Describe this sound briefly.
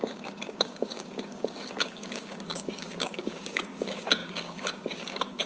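Close-miked chewing of a mouthful of grilled shashlik meat, with many small irregular mouth clicks and smacks.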